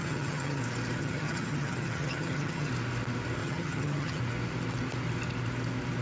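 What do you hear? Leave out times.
Blue plastic fidget spinner spinning on its centre bearing on a wooden tabletop: a steady low whir with faint light ticks.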